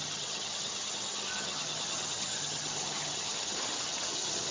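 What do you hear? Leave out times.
Steady high-pitched chorus of insects chirping in rapid pulses, with a few soft clucks from the chickens now and then.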